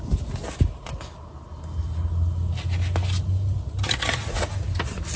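Paper pages of a paperback picture book being handled and turned, with a few short rustles a few seconds in, over a faint low hum.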